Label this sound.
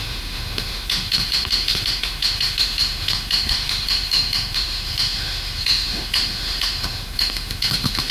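gunfire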